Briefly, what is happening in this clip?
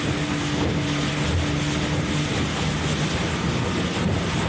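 Engine of a small wooden motorboat running steadily under way, a constant low hum, with wind buffeting the microphone.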